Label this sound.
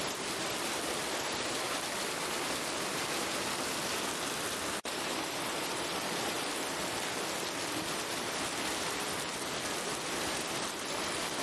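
rain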